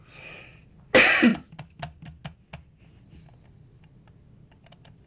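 A man coughing once, close to the microphone, about a second in, followed by a few light clicks at the computer.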